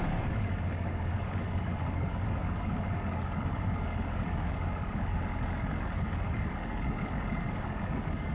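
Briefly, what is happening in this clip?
Boat motor running steadily.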